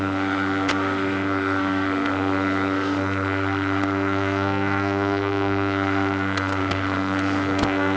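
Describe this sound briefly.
Steady electrical buzz on the model plane's onboard FPV audio feed. It holds several fixed pitches and never changes, broken now and then by a sharp click of radio-link static.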